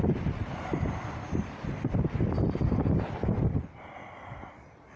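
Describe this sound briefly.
Rough rumbling wind and handling noise on a phone's microphone while walking.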